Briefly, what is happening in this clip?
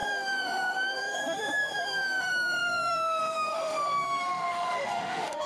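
A long siren-like horn blast slowly falling in pitch over a shouting crowd of celebrating fans.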